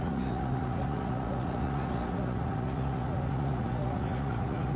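Bristol RELH6L coach's Gardner six-cylinder diesel engine heard from inside the saloon, running steadily as the coach drives along. Its note dips in the first half-second, then holds steady.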